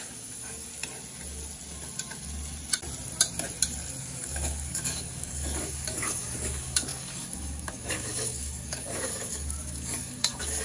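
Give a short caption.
A metal spoon stirring and scraping egg sauce in an aluminium pot, with many small irregular clicks of spoon on metal over the sizzle of the frying sauce.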